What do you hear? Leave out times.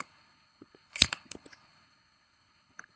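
Computer keyboard typing in short quick runs of keystrokes, with several louder single key clicks spaced through.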